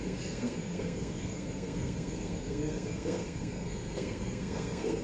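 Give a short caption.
Cooking at a teppanyaki griddle: a steady low rumble, with metal spatulas scraping and clicking on the steel plate a few times.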